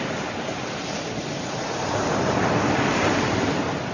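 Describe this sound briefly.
Ocean waves and wind.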